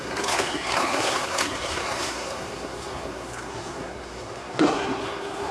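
Pool water splashing and dripping as a swimmer climbs out up a pool ladder. About five seconds in comes a single sharp knock, the loudest sound, with a brief ring after it.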